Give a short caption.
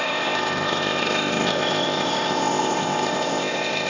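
CNC router spindle running with a steady whine as its bit cuts a groove into a wooden board.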